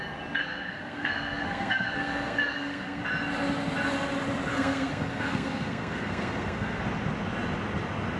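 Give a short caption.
NJ Transit multilevel commuter train, pushed by an ALP-46A electric locomotive, rolling into a station and slowing.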